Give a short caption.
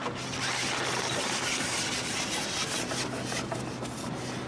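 Long fishing pole being handled and slid out through the hands: a few short scrapes.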